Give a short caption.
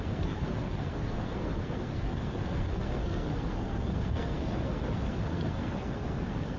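Wind buffeting the microphone.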